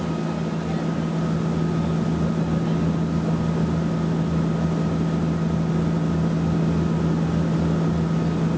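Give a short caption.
Boat engine running steadily: a loud, constant low drone with a strong steady hum.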